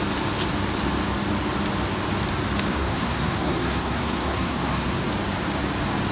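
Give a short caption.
Commercial gas-and-charcoal yakitori grill running with chicken skewers cooking on it: a steady hiss and hum of burners and fan, with a few faint pops and crackles now and then.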